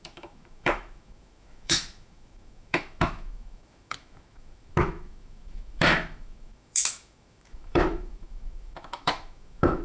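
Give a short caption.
Lego Technic beams and bricks pressed and snapped together by hand.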